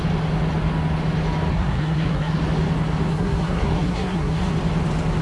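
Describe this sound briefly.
Chemical plant machinery heard from outside the site: a steady industrial drone, a strong low hum over a constant rushing noise, unchanging throughout.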